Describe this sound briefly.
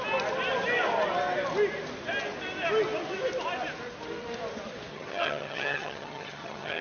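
Splashing of water polo players swimming and thrashing in the pool, under steady shouting from people on the deck.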